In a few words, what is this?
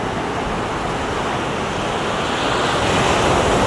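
ocean surf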